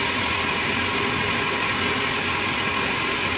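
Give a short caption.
Cordless hand drill boring into a ceramic-tiled wall: two brief starts.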